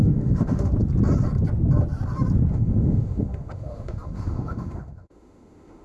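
Wind buffeting an outdoor microphone, a heavy low rumble with faint higher calls over it. It cuts off abruptly about four and a half seconds in, leaving quiet indoor room tone.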